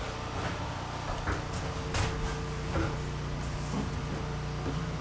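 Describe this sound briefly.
A few sharp knocks and clunks of handling while a corded work light is moved and hung.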